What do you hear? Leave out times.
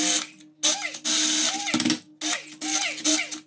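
Handheld immersion blender pulsed on and off in about ten short bursts, its motor whine rising and falling each time as the blades chop basil, garlic, nuts, cheese and olive oil into a thick pesto. The pulsing is to break down the basil leaves that are still not fine enough.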